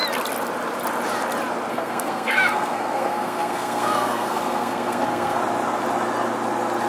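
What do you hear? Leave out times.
Steady low drone of a lake freighter's engines carried across open water.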